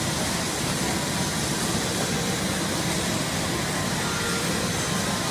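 Steady, loud roar of the electric air blower that keeps an inflatable climbing wall inflated, running without a break.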